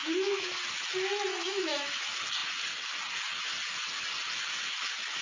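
A woman's voice gives two short wordless moans of dismay in the first two seconds, over a steady hiss.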